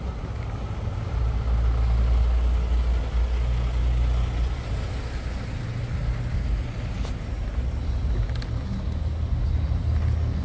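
Semi truck's diesel engine running with a steady low rumble, growing louder about a second in.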